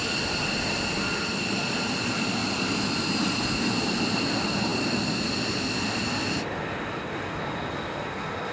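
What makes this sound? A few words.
jet engine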